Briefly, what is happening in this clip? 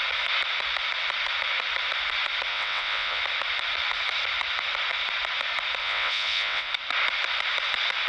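Steady radio static from a handheld spirit box, a radio that scans through stations, hissing loudly with a fast run of faint clicks as it sweeps.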